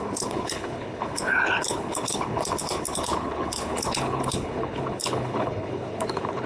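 Irregular light clicks and rattles from a 2018 RadMini fat-tire electric bike riding over beach sand, with a faint steady hum underneath.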